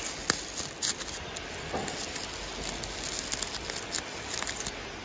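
Dry, papery bracts of a strawflower crackling as fingers rub them: faint, scattered crisp clicks.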